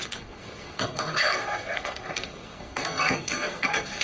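Steel S-hooks of an IKEA Grundtal kitchen rail clinking against each other and against the steel rail as they are hung on it one by one. There are two spells of clinking, one about a second in and one from about three seconds in.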